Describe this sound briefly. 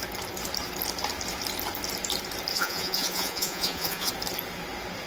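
Odorless mineral spirits poured from a metal can into a plastic bowl of metal diff parts: a faint trickle with small drips and splashes.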